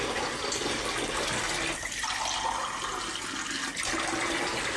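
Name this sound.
water tap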